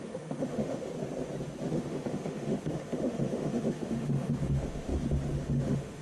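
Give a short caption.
Wax crayon writing in cursive on paper: a steady, uneven rubbing scratch as the strokes go.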